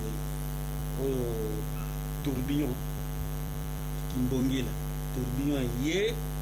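Steady electrical mains hum with many overtones running under the recording, with a man's voice breaking in briefly several times.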